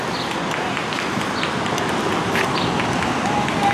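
Footsteps of someone walking outdoors, short irregular steps about two or three a second, over a steady city background noise with faint distant voices.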